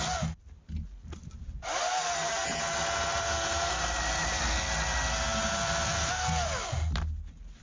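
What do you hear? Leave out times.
Oregon CS300 battery-powered chainsaw cutting a log in several bursts, with short pauses between them. Its motor whine sags in pitch as the chain loads up in the wood and rises again as it frees.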